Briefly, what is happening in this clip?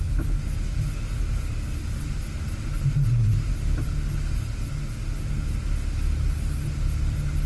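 Steady low rumble of a center-console boat running at speed, engine and wind noise blended together.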